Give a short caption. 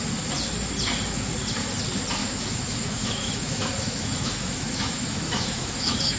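Insects trilling steadily, with a few short chirps on top: two quick runs of three or four pulses and scattered single notes.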